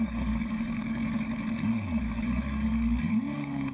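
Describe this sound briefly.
Honda sportbike engine running at low speed and idle, heard from a camera mounted on the bike, with a steady drone and a few brief rises and falls in revs.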